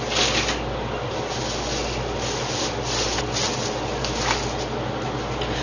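Plastic shopping bags and food packaging rustling and crinkling as items are rummaged through and handled: an irregular string of soft crinkles over a steady low hum.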